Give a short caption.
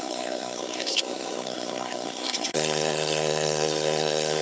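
Small engine-driven water pump running steadily with an even, fixed-pitch hum.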